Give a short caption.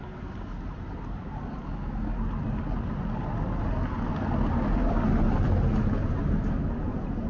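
A road vehicle passing.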